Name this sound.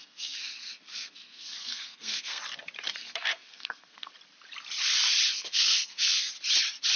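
rubbing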